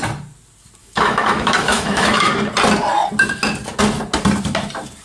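Dishes being washed by hand: a sponge scrubbing a plastic container and a plate, with knocks and clinks of the dishes, starting about half a second in.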